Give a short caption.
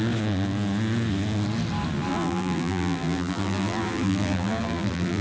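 Several 250-class motocross bikes' engines running hard on the track, their pitch rising and falling as riders work the throttle, over a steady low drone.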